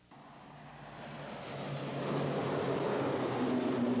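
Turboprop aircraft engines droning in flight. The sound comes in about a third of a second in and grows louder over the next two seconds, with a low steady hum under it.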